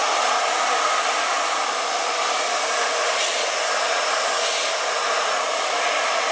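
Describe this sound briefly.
Scattered light taps and rustles of leather and a glue brush being handled.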